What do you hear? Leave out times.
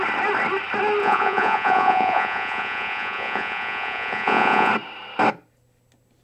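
A K-PO DX 5000 CB radio receiving an FM transmission.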